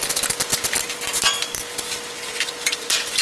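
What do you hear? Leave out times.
Hand tools undoing the bolts of a Briggs & Stratton Intek engine's sheet-metal blower-housing shroud as the shroud is lifted off, with metallic clinking and runs of rapid clicking.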